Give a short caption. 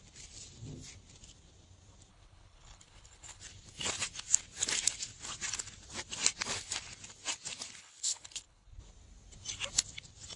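Glossy glitter slime being squeezed, stretched and kneaded by hand, giving irregular wet crackles and small pops in dense clusters.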